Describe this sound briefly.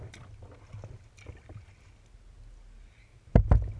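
Choppy water splashing and slapping against a sea kayak's hull as it is paddled, over a steady low rumble. Several sharp, loud slaps stand out.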